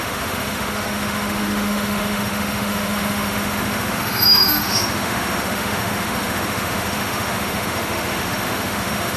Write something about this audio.
20211010 PlaçaCentreCivicCarrer Humans Traffic Noisy Annoying
Urban Ambience Recording at the square in front of the Baró de Viver Centre Cívic, by Caracas Street, Barcelona, October 2021. Using a Zoom H-1 Recorder.
Annoying, Humans, Noisy, Traffic